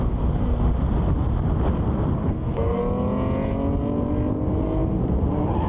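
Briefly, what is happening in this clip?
BMW E36 M3's straight-six engine revving hard at full throttle while drifting, its pitch climbing and falling with the throttle, over a continuous hiss of sliding tyres squealing.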